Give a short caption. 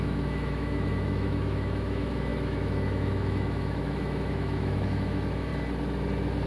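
Compact tractor engine running steadily under load while mowing.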